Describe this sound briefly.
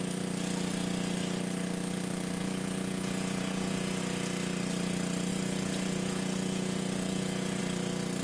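An engine running steadily at idle, an even drone that does not change.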